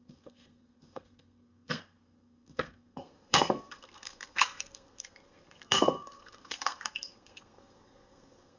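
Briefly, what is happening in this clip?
Kitchen prep sounds: a knife tapping through sausage onto a wooden cutting board, a stick rattling and clinking as it beats eggs in a glass measuring cup, and stainless steel bowls clinking on the counter. These come as a series of separate knocks and clinks.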